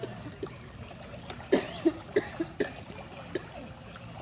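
Pool water splashing and plopping in a string of short slaps, the loudest cluster about halfway through, as a small child pats the water with his hands.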